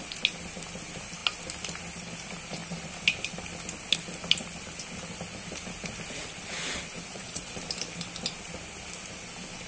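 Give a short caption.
Breadcrumb-coated paneer cutlets deep-frying in hot oil.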